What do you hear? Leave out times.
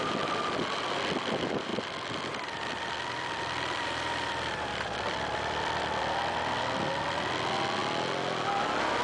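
Honda CB1300's inline-four engine heard from the rider's seat on the move.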